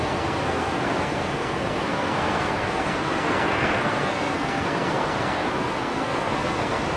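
Jet airliner's engines and airflow, a steady rushing noise that swells slightly about three and a half seconds in.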